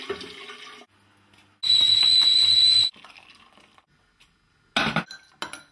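Tap water running into a whistling kettle for about a second. Then the kettle whistles one steady high note for just over a second as the water boils. A sharp clink comes about a second before the end, followed by a couple of lighter clicks.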